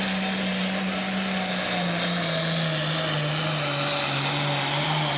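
Limited pro stock pulling tractor's diesel engine running hard under full load while dragging a sled, with a high steady whistle over it. The engine speed drops about one and a half seconds in and again near the middle as the sled's weight builds, then rises a little near the end.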